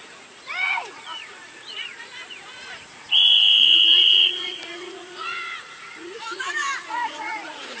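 Referee's whistle blown once, a steady shrill blast of about a second, signalling the restart kick. Players' voices call out before and after it.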